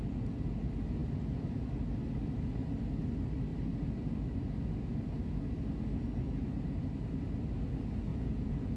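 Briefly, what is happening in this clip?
Airliner cabin noise on the descent to landing: a steady low rumble of jet engines and rushing air heard inside the cabin, with a faint steady high whine.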